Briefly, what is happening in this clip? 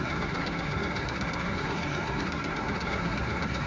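Mercruiser sterndrive engine idling steadily, running to test the cooling-water pressure of a newly replaced Alpha water pump.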